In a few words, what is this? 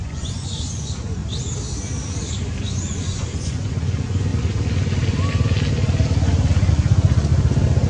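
vehicle engine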